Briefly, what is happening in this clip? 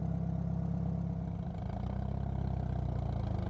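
Allis-Chalmers B tractor's four-cylinder engine running steadily as the tractor drives along.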